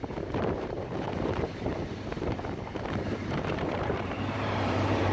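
Diesel High Speed Train (InterCity 125) passing at low speed. The coaches rumble and clack over the rails, then from about four seconds in the rear Class 43 power car draws level: its diesel engine gives a steady low drone with a faint high whistle above it.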